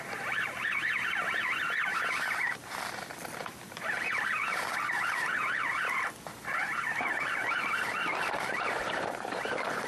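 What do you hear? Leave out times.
Spinning reel being cranked to bring in a hooked fish.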